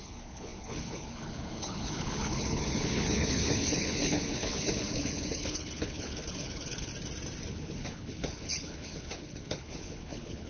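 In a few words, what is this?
train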